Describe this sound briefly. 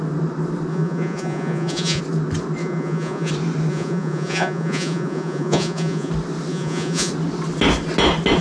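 Kitchen utensils handled on a countertop while biscuit dough is cut and rolled: light scattered clatter.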